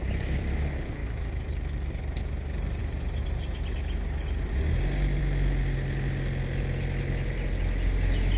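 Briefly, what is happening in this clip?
Wind buffeting the microphone: a low, uneven rumble.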